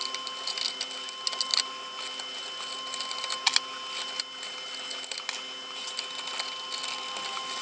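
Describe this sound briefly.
Quick irregular clicks and taps of needle-nose pliers and small metal parts as dial lamps are pulled and fitted inside a vintage Pioneer SX-6000 stereo receiver, over a faint steady hum of a few held tones.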